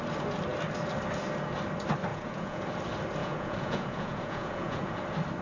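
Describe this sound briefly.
Docklands Light Railway train running, heard from the front seat inside the car.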